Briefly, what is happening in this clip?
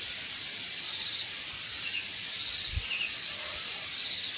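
Crickets chirping at night.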